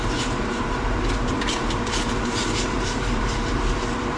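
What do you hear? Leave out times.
Cookware clattering at a stovetop.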